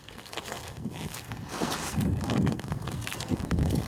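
Wind buffeting an uncovered camera microphone, a low gusty rumble that grows much louder about halfway through.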